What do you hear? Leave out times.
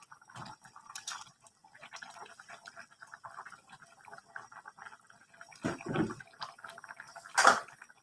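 A metal spatula stirs crab in a thick sauce in a wok, giving irregular clinks and scrapes against the pan. The strokes thin out in the later part.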